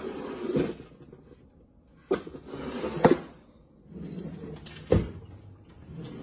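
Wooden tool-chest drawers sliding in and out. Three of the slides end in a sharp knock, the loudest about halfway through, and a fourth slide comes near the end.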